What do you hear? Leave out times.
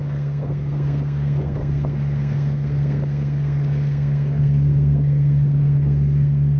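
A tour boat's engine drones steadily with a constant low hum, over wind buffeting the microphone and the rush of water.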